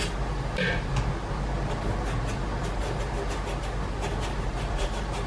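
Kitchen knife peeling strips of skin off an aubergine: a run of faint, short scraping strokes, with a sharp click about half a second in.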